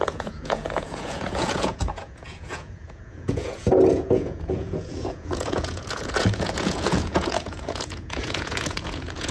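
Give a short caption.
Clear plastic wrapping crinkling and rustling as a plastic-bagged stainless steel mixer-grinder jar and its polystyrene packing are handled in a cardboard box.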